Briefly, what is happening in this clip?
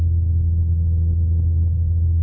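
Cessna 172's piston engine and propeller droning steadily inside the cockpit.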